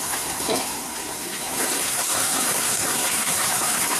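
Fish curry bubbling at a rolling boil in a metal kadai, with a couple of faint light clicks.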